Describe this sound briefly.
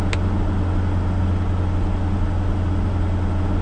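Chevrolet V8 car cruising at a steady speed: a constant low engine drone mixed with road noise, holding the same pitch and level throughout.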